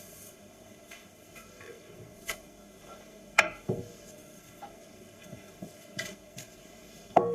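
Light clicks and taps of a round Borcam glass baking dish being handled over rolled dough. Near the end the glass takes a sharp knock and rings with a clear tone that fades slowly.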